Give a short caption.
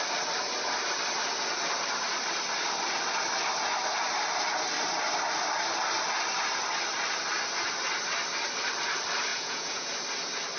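Pressure washer running, its jet hissing steadily against a wooden lattice fence over the machine's hum, washing down the weathered wood before refinishing.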